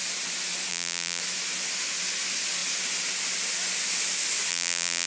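Small waterfall pouring into a pool: a steady rushing hiss, growing slightly louder near the end, with a faint steady low hum beneath it.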